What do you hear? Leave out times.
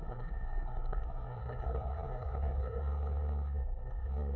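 Off-road motorcycle engine running continuously as the bike is ridden, its revs rising and falling.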